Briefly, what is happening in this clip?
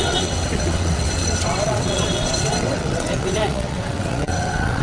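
Outdoor traffic ambience: a steady low rumble of vehicles under indistinct background voices.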